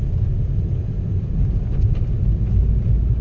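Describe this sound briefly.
Steady low rumble of a car driving at low speed, heard from inside its cabin: engine and tyre noise on a paved street.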